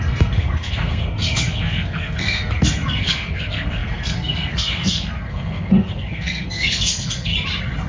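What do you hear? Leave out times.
Cockatiel calls, many short repeated bursts.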